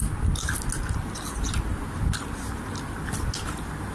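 A person chewing fish balls, with irregular wet mouth clicks and smacks.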